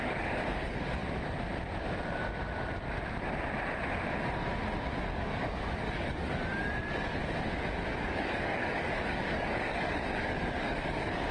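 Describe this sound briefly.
Wind rushing over a camera on the nose of a Hobbyking Bixler RC plane in flight, with the plane's electric motor in the background.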